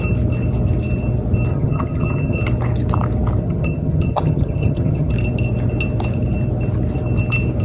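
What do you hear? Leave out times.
Cat eating from a ceramic bowl: quiet chewing, with repeated light clinks as its mouth knocks against the bowl, each clink ringing briefly.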